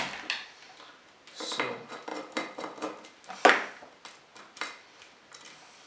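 Light clicks and knocks of hard plastic being handled: the loudspeaker's plastic housing, its wire connectors, and an electric screwdriver set down on the bench, with one louder knock a little past halfway.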